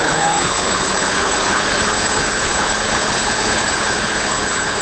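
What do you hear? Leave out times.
Onboard sound of a Phantom FX61 flying wing in flight: a steady rush of air over the airframe and camera, with the whine of its electric motor and pusher propeller. The motor's pitch drifts.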